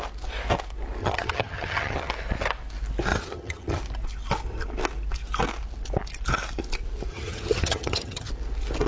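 Shaved ice being crunched and chewed close to a clip-on microphone, a dense run of sharp crunches. A metal spoon also digs into the ice in a plastic container.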